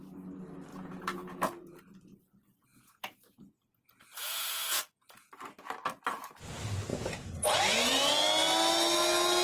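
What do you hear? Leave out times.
A few clicks and knocks of the tool being handled.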